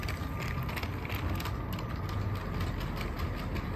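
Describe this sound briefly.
Motorised Lego train running along plastic Lego track, its motor and gears whirring.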